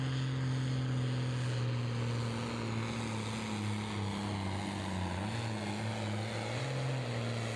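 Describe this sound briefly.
New Holland 8560 pulling tractor's diesel engine at full throttle dragging a weight-transfer sled.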